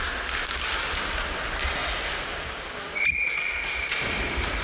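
Ice hockey play heard from the referee's helmet camera: skating noise and scattered knocks of sticks and puck over a low rumble. About three seconds in, a sharp click is followed by a steady high tone lasting nearly two seconds.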